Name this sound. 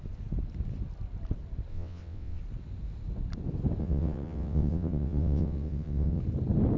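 wind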